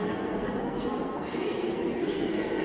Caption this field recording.
the announcements in the great hall of Gare du Nord are difcult to understand because of the heavy echoing space. (Sony PCM D50, DPA4060)